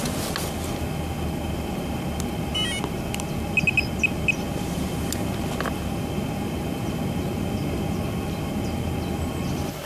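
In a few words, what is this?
outdoor ambience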